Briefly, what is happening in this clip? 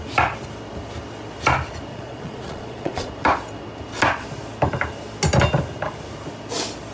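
Kitchen knife chopping squash (kalabasa) on a cutting board.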